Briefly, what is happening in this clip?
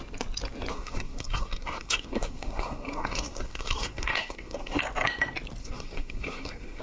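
Close-miked chewing and crunching of cooked cat's eye sea snails, with many sharp clicks throughout as the shells are handled and the meat is bitten.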